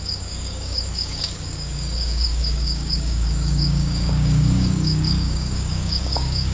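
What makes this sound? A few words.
insects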